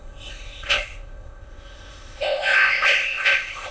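A man laughing: one short burst about a second in, then several quick bursts of laughter a little past the middle.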